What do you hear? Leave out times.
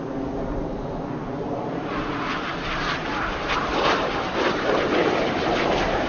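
BAE Systems Hawk jets in display flight, their Rolls-Royce Adour turbofans making a steady hum.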